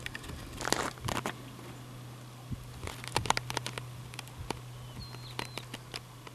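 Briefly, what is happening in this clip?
Handling noise from a camcorder being panned and zoomed.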